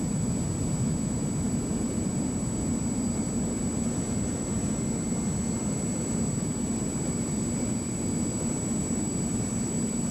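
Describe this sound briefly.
Onboard sound of a small remote-controlled aircraft's electric motor and propeller.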